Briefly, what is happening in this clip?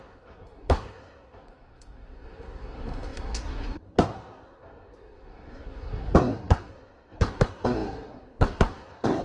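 A .38 Super compensated open-class race pistol fired again and again with 124-grain bullets over CFE Pistol powder.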